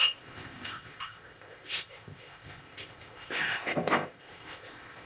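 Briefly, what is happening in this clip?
Glass beer bottle being opened by hand: scattered clinks, clicks and scrapes of the cap and glass.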